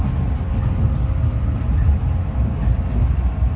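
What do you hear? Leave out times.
Electric local train running, heard from inside the passenger car as a steady low rumble.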